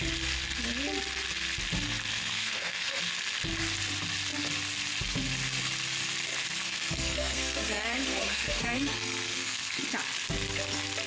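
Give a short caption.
Pounded garlic, shallots and dried anchovies (ikan bilis) with a little oyster sauce sizzling steadily in hot oil in a nonstick wok. A wooden spatula stirs and scrapes through them, with occasional sharp taps against the pan.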